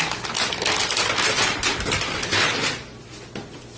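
Rustling and scratchy handling noise close to the microphone, a quick jumble of clicks and rubs lasting about two and a half seconds, then dying down to quiet.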